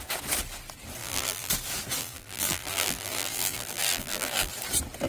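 Packing material being handled: tissue paper and bubble wrap rustling and crinkling, and a styrofoam block rubbing and scraping against cardboard, in a continuous run of irregular rustles.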